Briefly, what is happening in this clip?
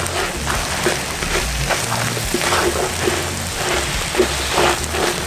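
Crawfish sizzling in a cast-iron skillet, with a wooden spatula scraping and knocking against the pan as they are stirred.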